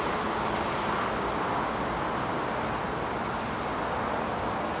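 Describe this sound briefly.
Steady outdoor urban background noise, a continuous rumble and hiss with a faint low hum, the kind of din given off by distant road traffic and building machinery.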